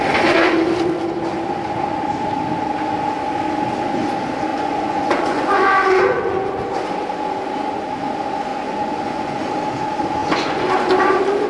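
Machinery running with a steady whine, and a short squeal three times, about every five and a half seconds.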